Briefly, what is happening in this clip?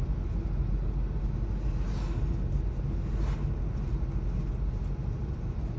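A car driving at road speed: a steady low rumble of tyres and engine.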